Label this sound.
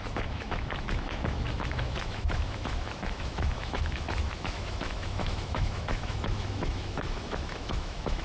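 footsteps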